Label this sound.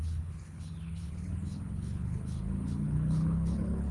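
insect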